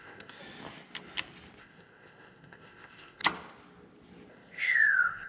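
A shop towel wiping an oily engine block and a debris-covered piston top, with scattered light clicks and taps. A sharper click comes a little before three and a half seconds in. About four and a half seconds in there is one loud squeak that falls in pitch and lasts about half a second.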